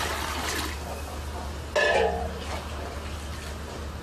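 Hot water pouring from a steel jug into a large aluminium cooking pot of chicken stew, fading within the first second. About two seconds in comes a single sharp metal clank with a short ring, the loudest sound. A low steady hum runs underneath.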